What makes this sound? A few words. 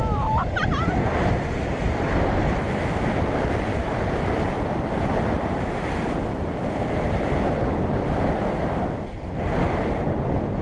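wind noise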